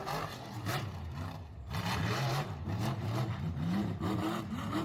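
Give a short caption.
Monster truck engines revving hard, their pitch rising and falling over and over as the trucks accelerate and ease off.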